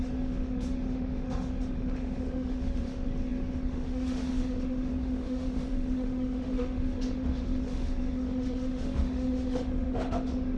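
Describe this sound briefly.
Steady mechanical hum with a constant low drone, dotted with light clicks and clinks, as of kitchen utensils.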